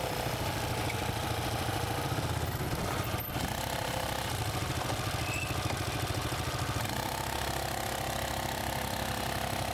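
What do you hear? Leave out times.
ATV engines running steadily: a close quad idling.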